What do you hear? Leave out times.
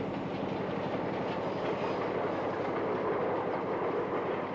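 A train running on a metre-gauge railway, its noise getting steadily louder as it comes nearer.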